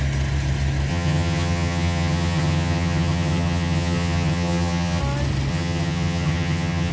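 Yanmar CA300S rice combine harvester's diesel engine running steadily under load as it cuts and threshes rice, a constant low drone with a fast even pulse.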